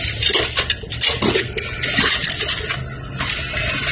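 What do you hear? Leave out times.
Leafy branches and soil rustling and crackling as a shrub is worked out of a black plastic pot, with scattered light clicks and knocks.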